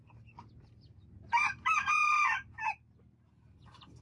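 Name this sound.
rooster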